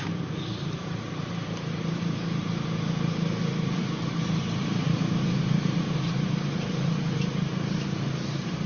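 A steady low engine rumble, like a motor vehicle running, growing a little louder through the middle, with a thin steady high tone above it.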